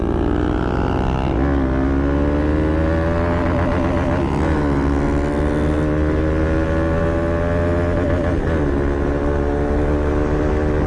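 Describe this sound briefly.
Motorcycle engine accelerating hard through the gears.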